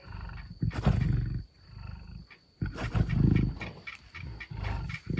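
Lions feeding on a zebra kill, growling deeply in several separate bouts of about a second each.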